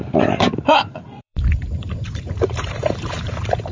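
A corgi barks several times in quick, sharp bursts. After a short break about one and a half seconds in, wet squelching and splashing follow as a dog wallows in a muddy puddle.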